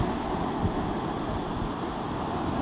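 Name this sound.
ocean waves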